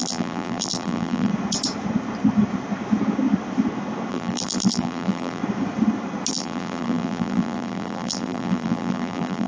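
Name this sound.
computer mouse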